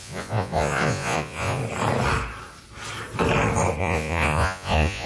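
A man making low, growling vocal noises in short irregular bursts, louder in the second half, while a baby nuzzles his face.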